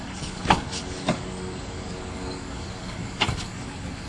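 A few short sharp clicks over a faint steady hum as the 1957 Chevy truck's starter is tried and the engine does not crank. The battery's ground connection has failed.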